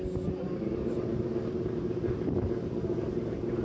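Several rallycross Supercars' engines running hard on the circuit, their mixed engine note holding a fairly steady pitch.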